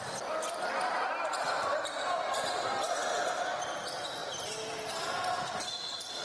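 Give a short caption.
A basketball bouncing on a hardwood gym floor during play, with players' voices calling out over it.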